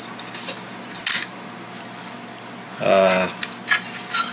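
Light metallic clicks from the aluminium case and wire fittings of an Optimus 99 box stove being handled, with one sharp click about a second in and a few small clicks near the end.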